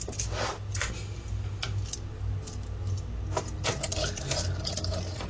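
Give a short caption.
Small screws being driven back into a laptop's plastic bottom case with a small screwdriver: scattered faint clicks and ticks of the screwdriver tip and screws.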